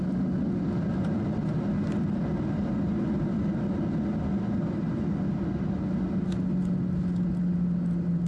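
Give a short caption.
Jet airliner cabin noise through touchdown.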